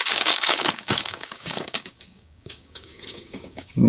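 Foil wrapper of a trading-card pack crinkling and tearing as it is ripped open, loudest in the first second and a half, then quieter rustling.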